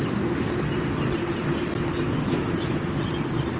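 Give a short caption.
Steady low rumble of road traffic, with one steady engine hum running under it.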